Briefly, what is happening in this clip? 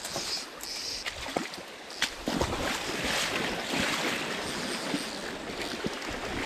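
River water rushing and splashing close to the microphone.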